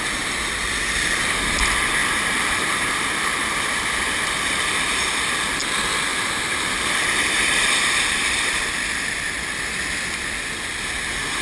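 Steady wash of shallow surf with wind noise on the microphone, and one sharp tap a little under two seconds in.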